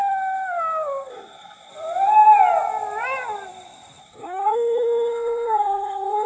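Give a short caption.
Dogs howling.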